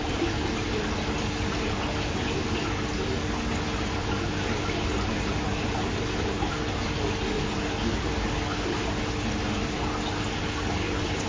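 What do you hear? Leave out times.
Aquarium water running steadily, with the constant hum of the tank's pump.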